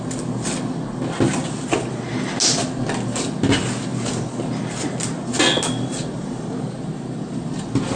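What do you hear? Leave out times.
Slime being pressed and kneaded by hand on a wooden tabletop: irregular sticky squelches with sharp little pops and clicks, a handful of louder ones spread unevenly through.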